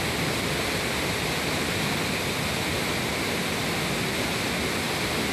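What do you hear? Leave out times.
Steady rush of a stream's white water tumbling over rocks, an even, unbroken sound.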